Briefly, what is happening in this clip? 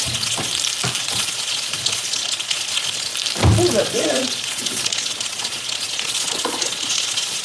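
Chicken breasts sizzling in oil in a frying pan, a steady hiss. Scattered sharp clicks and knocks of utensils come over it.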